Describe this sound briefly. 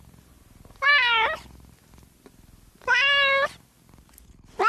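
A female domestic cat meowing over and over.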